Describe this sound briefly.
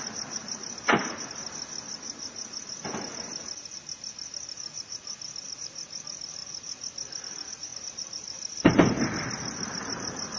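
Sporadic distant gunfire.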